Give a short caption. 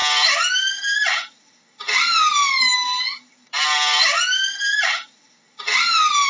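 Orca (killer whale) calls.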